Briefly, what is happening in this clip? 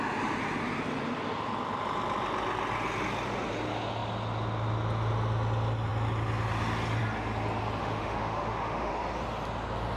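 A column of heavy trucks driving past on a highway, diesel engines and tyres running steadily.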